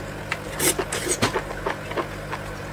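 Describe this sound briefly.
Close-miked eating sounds: slurping and wet chewing of enoki mushrooms soaked in red chili oil, with many short mouth clicks and smacks.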